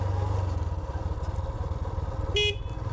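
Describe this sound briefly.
Motorcycle running steadily along the road, heard from the rider's seat as a constant low rumble of engine and wind with a steady whine.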